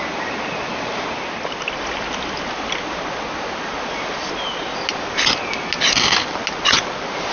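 Steady rushing outdoor background noise. From about four and a half seconds in comes a quick run of sharp clicks and short hissy spurts as a red can is worked over a small folding metal camp stove.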